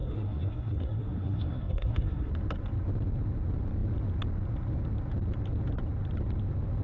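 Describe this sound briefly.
Wind buffeting an outdoor camera's microphone: a loud, steady low rumble with a few faint clicks.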